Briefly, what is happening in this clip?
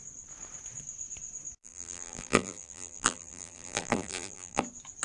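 Hand kneading sticky maida dough in a steel bowl: soft rustling of flour.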